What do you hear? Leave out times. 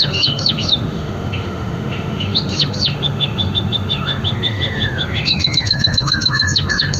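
White-headed munia singing.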